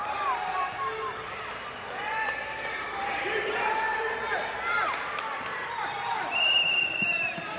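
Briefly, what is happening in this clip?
Youth basketball game on a hardwood gym floor: a ball bouncing and players moving, under the steady chatter and calls of many children and spectators.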